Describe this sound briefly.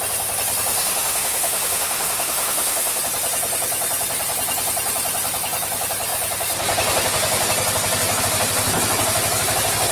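Engine-driven band sawmill running steadily while its band blade saws lengthwise through a round teak log.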